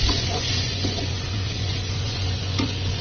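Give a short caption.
Soya chunk curry sizzling in a pan as a spatula stirs in a cup of water just added to the gravy, with a few light scrapes, over a steady low hum.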